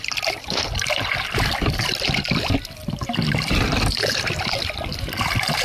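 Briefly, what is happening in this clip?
Oar of an inflatable boat dipping and pulling through the water, with repeated splashing and dripping.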